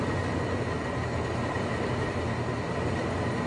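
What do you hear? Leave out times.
Package conveyor running.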